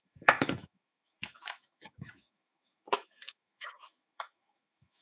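A run of short clicks, taps and knocks from craft supplies being handled on a cutting mat, including the plastic case of an ink pad being slid and its lid flipped open. The loudest knocks come about half a second in.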